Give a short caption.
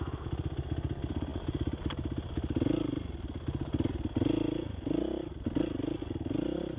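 Dirt bike engine running hard under constantly changing throttle.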